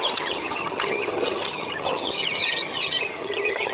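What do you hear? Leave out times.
Many small birds singing and chirping over faint steady outdoor background noise.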